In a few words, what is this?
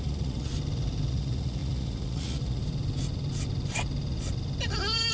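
dog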